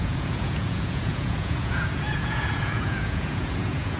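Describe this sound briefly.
Steady low rumble of motor traffic, with a few faint short calls and distant voices over it.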